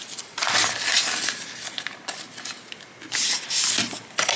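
Paper banknotes and a clear plastic binder pocket rustling and crinkling as a note is put into the pocket, in short spells about a second in and again from about three and a half seconds, with a few light clicks.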